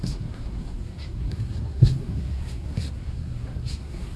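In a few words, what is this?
footsteps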